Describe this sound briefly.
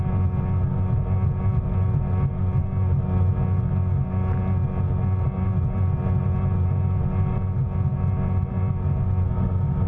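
Stand-up Kawasaki Jet Ski engine running at steady high throttle, its pitch held level, over the rush of water spray.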